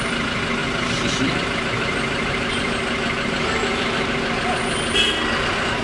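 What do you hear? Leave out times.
Bus engine running steadily with a low hum, heard from inside the passenger cabin.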